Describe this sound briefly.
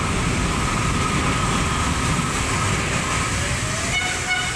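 LRT Line 1 fourth-generation light rail train arriving at a station platform.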